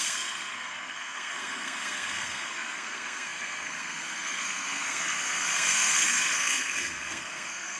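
Street traffic with a road vehicle passing, its tyre and engine noise swelling to its loudest about six seconds in and then fading.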